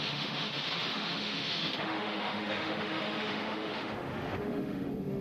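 Propeller-driven piston-engine aircraft droning, a steady engine note of several tones over a rushing hiss. The hiss thins out about one and a half seconds in and again near the end, and the drone carries on.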